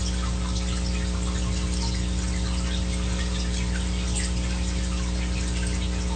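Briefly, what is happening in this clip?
A steady low electrical hum with faint scattered crackles and ticks over it.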